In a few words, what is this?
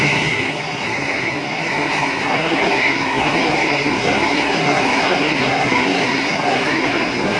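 freight train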